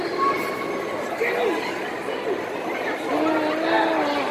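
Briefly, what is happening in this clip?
Indistinct chatter of visitors' voices in a large exhibit hall.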